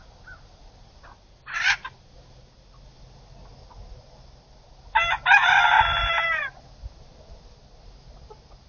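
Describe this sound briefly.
American Bresse chickens.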